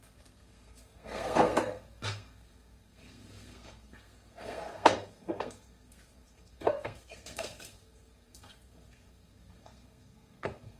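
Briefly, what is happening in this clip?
Kitchen utensils clinking and scraping: a metal ladle scraping and knocking in a cooking pot and a plastic funnel and glass jars knocking together as hot vegetables are spooned into the jars. Irregular clinks, knocks and short scrapes, a few of them sharp and loud.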